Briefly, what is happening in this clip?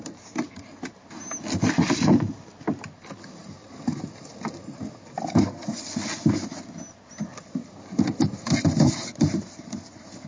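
A litter of seven-week-old Border Collie puppies playing: low play-growling and scuffling.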